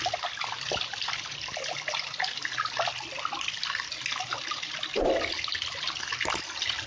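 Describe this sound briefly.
Water splashing and trickling, a steady spatter of drops.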